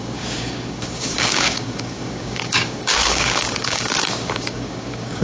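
Crinkling and rustling of a plastic sheet as a removed turbocharger is shifted about on it, with a few irregular handling knocks, the loudest about three seconds in.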